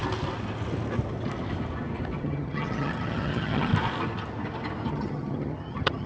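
Steady low rumble of wind in a storm, with a couple of faint clicks.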